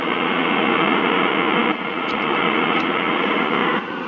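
Ham radio receiver hiss: steady static and band noise from a Yaesu FTDX3000 tuned to the 80-metre band, cut off above and below like single-sideband receive audio, with no signal in it. Two faint clicks come about two and three seconds in.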